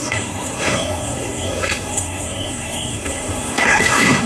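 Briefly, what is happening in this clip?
A few faint clinks of steel kitchen utensils.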